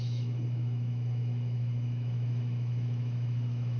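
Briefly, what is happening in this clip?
Steady low hum throughout.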